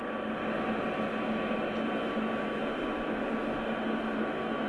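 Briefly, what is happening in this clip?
Boeing 777-300ER's twin GE90-115B turbofan engines running at taxi power.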